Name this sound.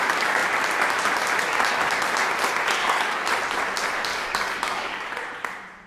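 applause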